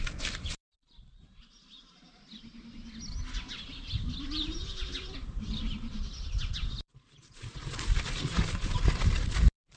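Outdoor rural sounds: birds chirping and an animal calling, broken off abruptly twice.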